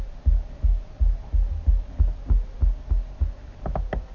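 Dull low thumps repeating unevenly, two or three a second, with a few short sharp clicks near the end.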